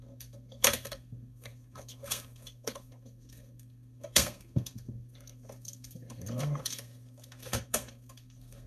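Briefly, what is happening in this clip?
Plastic parts and cable clamps of a partly disassembled Canon Pixma MG6220 inkjet printer clicking and knocking as they are handled and the carriage cords are freed. The clicks are irregular.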